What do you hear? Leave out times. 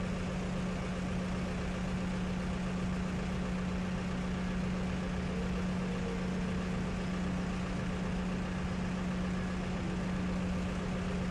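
Loud, steady drone of running machinery, a strong low hum over a constant rushing noise, with no breaks or changes.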